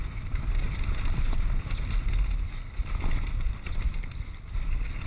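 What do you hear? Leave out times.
Mountain bike riding down a loose, rocky trail: steady wind rumble on the microphone, tyres crunching over stones, and frequent sharp rattles and knocks from the bike.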